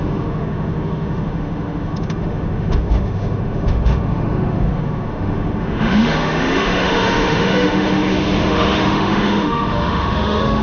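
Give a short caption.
Car engine and road noise heard from inside the cabin while driving on a highway.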